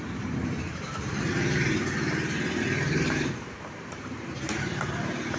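A motor vehicle engine running, swelling between about one and a half and three and a half seconds in and then fading. Near the end come a couple of light metal clicks from small mortise lock parts being fitted.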